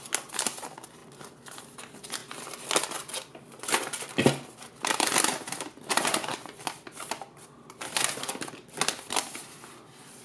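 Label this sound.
paper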